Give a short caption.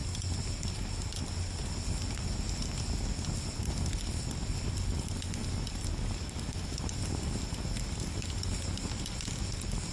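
Wood fire burning in a fire stand, crackling with scattered sharp pops over a low steady rumble.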